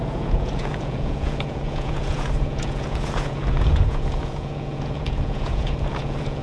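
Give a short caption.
Catalina 30 sailboat's inboard engine running steadily under way, an even hum.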